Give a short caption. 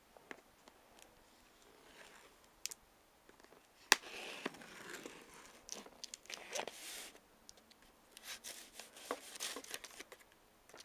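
Cardboard shipping box being opened by hand: packing tape tearing and cardboard flaps scraping and rustling, in irregular bursts with sharp clicks between.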